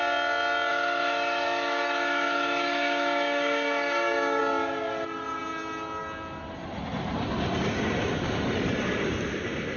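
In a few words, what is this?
freight train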